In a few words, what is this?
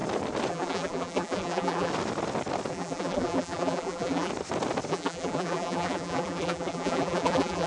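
wind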